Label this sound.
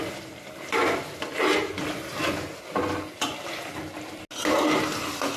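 stirring pot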